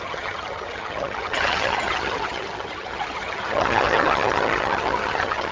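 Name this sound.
stream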